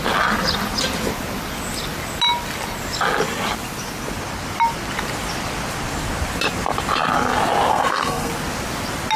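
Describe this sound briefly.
Cookware being handled: a few short, sharp ringing clinks of metal and ceramic, and brief scraping and rustling noises in between.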